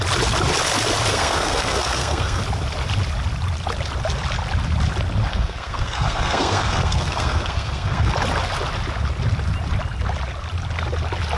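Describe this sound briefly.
Wind buffeting the microphone with a steady low rumble. Over it come several short bouts of splashing from common carp thrashing as they spawn in flooded shallows.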